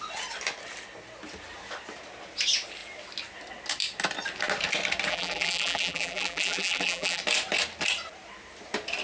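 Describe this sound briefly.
Bolts being driven by hand screwdriver through a steel Kessebohmer lift-mechanism bracket into the back of a TV, heard as several spells of rapid metallic clicking and scraping.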